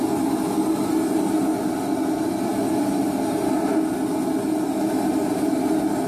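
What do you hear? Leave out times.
Homemade three-burner propane forge running, its burners making a steady, unbroken rush of sound with a low hum in it.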